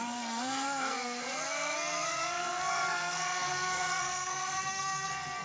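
Small nitro RC buggy engine, throttle blipped up and down a few times, then held wide open, its pitch climbing to a high steady whine.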